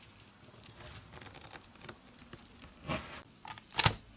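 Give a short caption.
A long knife pressed down through a dense, fudgy brownie slab on parchment paper: a thump as the blade goes down, soft crackling and paper rustling.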